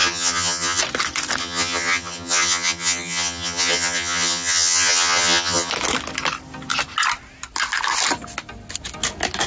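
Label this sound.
plastic packaging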